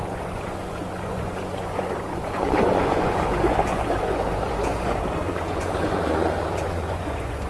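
Small sea waves washing and splashing against shoreline rocks, with a steady low hum underneath.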